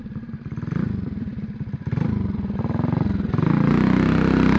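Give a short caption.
Mini bike's Tillotson 225cc single-cylinder racing engine revving up and down as it is ridden hard around a slippery wet grass lap, the pitch rising and falling with the throttle.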